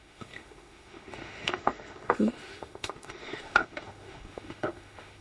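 Clothes rustling and a handful of sharp knocks and clicks as a person gets up from her seat and moves about a small room to switch off a room light.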